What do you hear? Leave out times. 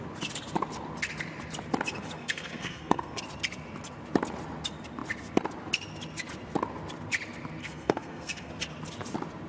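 Tennis rally on an indoor hard court.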